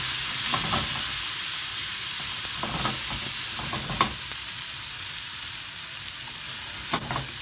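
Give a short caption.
Potato gnocchi and peas sizzling steadily in a hot frying pan with melting butter.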